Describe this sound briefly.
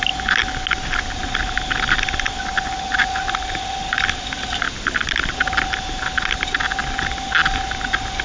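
Sound picked up underwater.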